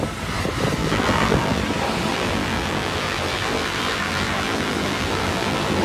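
High-pressure washer jet hissing and spattering against the steel side of a muddy dump truck's tipper body, steady throughout, with a low hum joining underneath about two and a half seconds in.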